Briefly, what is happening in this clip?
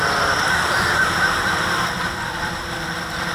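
Blade 350 QX quadcopter hovering close by, its four electric motors and propellers making a steady buzzing hum whose pitches drift slightly as it holds and lowers its height.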